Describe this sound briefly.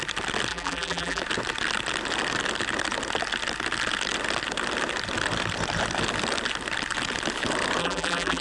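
Steady rain falling, a dense hiss of fine crackles with no change in strength.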